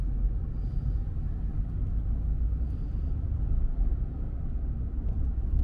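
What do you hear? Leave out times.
Steady low rumble of a road vehicle in motion, loud and even.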